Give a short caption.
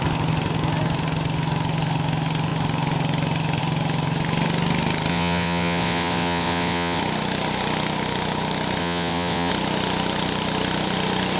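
Small garden tractor engines running.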